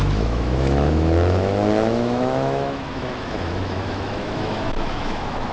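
Honda Civic engine accelerating away, its note rising steadily for about two seconds before easing off to a lower, steadier hum.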